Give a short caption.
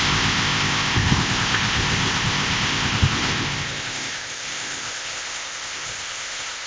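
Steady rush of water, an even hiss with no distinct events.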